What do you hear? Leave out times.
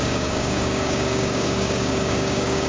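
Motorboat engine running steadily under way while towing, over the rushing hiss of its wake.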